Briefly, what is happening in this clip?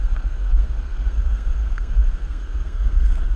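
Wind buffeting the microphone of a GoPro action camera: a continual, unsteady low rumble, with a few faint ticks above it.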